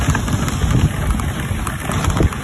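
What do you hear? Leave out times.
Wind buffeting a phone microphone on a moving dog sled: an uneven low rumble that swells in gusts, over the hiss of the sled's runners sliding on snow.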